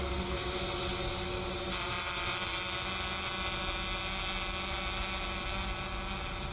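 DJI Phantom 4 quadcopter's propellers and motors giving a steady buzz as it climbs away, slowly growing fainter.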